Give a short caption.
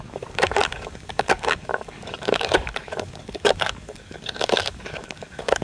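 Knife slicing a celery stalk on a wooden board.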